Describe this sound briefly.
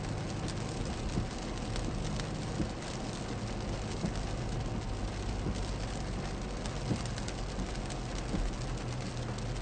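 Car cabin noise while driving on a wet road: a steady low engine and road hum, with the hiss of tyres on wet pavement.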